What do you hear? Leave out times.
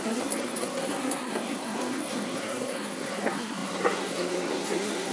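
Komatsu PC200 hydraulic excavator's diesel engine running steadily while it clears brush, with a scattering of short sharp knocks and cracks of timber and branches breaking under the bucket.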